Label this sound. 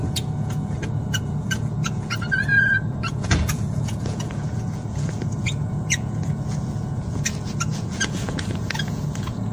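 ventilation hum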